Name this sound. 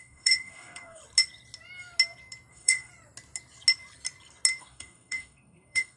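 spoon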